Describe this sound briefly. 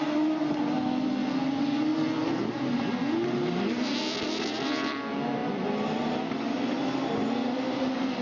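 Several 1600 cc autocross buggies racing together on a dirt track, their engines overlapping and revving up and down as they accelerate and lift for the corners.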